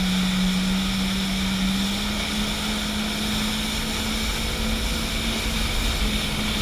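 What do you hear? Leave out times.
Jet ski engine running under way, its tone holding steady and stepping up and down a few times as the throttle changes, over rushing water and wind on the microphone.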